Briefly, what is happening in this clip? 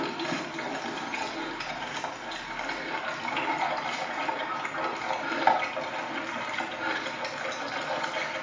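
Puppies lapping liquid from a shallow plastic tray: a steady wet slurping with many small tongue clicks and taps.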